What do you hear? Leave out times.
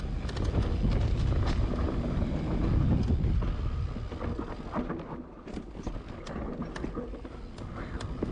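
Mountain bike being ridden along a dirt trail: wind buffeting the microphone and a heavy rumble from the ride, with frequent short clicks and rattles.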